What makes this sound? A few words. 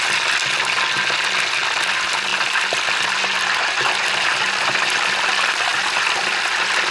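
frying oil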